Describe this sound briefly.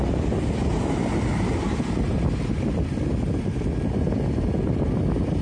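Steady wind buffeting the microphone, over the wash of breaking surf.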